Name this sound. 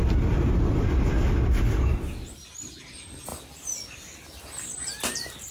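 pickup truck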